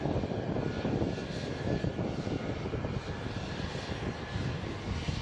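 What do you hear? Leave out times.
Irkut MC-21-300 airliner's geared turbofans running at low power as it taxis, a steady rumble.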